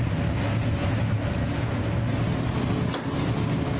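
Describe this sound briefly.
Steady low rumble of a coal forge fire under air blast. Over it come sharp metallic knocks like hammer blows.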